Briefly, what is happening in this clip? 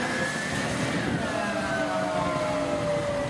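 Volvo FL side-loader garbage truck's diesel engine revving up and falling back again and again as the truck works along the street, with a few short sharp hisses from the air brakes.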